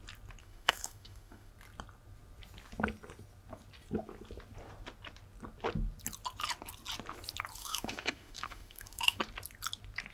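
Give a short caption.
Close-miked chewing and biting of chocolate brownie, a run of irregular wet mouth clicks and smacks with occasional crunches.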